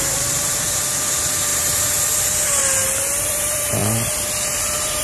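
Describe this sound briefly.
Ducar Green 150 rain-gun sprinkler running under pump pressure.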